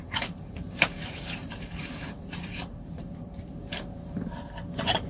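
A baitcasting reel being handled and turned in the hands: a few scattered clicks and rubbing noises, the loudest click about a second in.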